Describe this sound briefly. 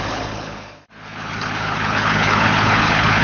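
Compact farm tractor's engine running steadily while working a tilled food plot with a rear rotary tiller.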